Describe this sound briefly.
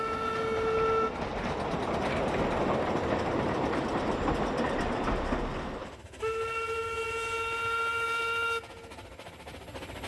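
Narrow-gauge steam train running past, its wheels and locomotive making a steady rumbling clatter.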